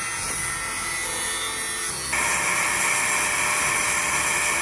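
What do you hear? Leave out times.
Power tool running with a steady whine.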